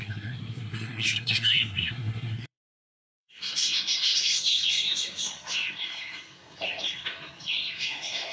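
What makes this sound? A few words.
budgerigar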